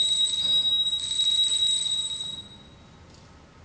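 Altar bell rung by an altar server at the elevation of the chalice: a bright, high ringing, shaken again about a second in, that stops about two and a half seconds in.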